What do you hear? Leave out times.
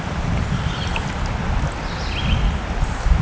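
Creek water rushing and gurgling around the legs of someone wading in a shallow riffle.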